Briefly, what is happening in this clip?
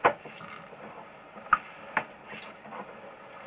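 Scattered light clicks and knocks over a faint steady hiss.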